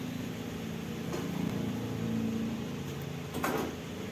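A low, steady machine hum of several held tones. About three and a half seconds in comes a short crunchy burst as a bite is taken out of crispy fried chicken.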